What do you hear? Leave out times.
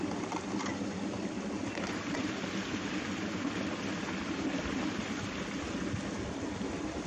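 Steak, kebabs and vegetables sizzling on a charcoal grill: a steady hiss with a scattering of sharp crackles and pops from the cooking fat.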